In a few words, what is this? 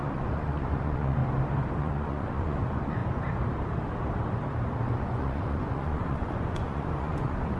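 ambient noise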